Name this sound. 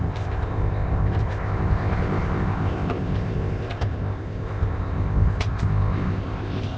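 truck engine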